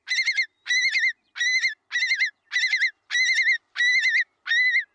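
Recording of a single long-billed curlew giving its alarm call, the call adults use to chase predators off the nest. It is a string of wavering notes, about two a second, repeated without a break.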